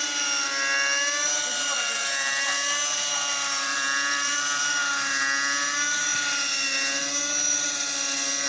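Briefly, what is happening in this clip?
Engine-powered RC helicopter in flight: a steady engine and rotor whine whose pitch rises and falls over and over as it is flown.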